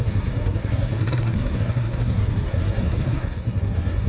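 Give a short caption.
ATV engine running steadily under riding load on a dirt trail, its pitch rising and falling as the throttle changes.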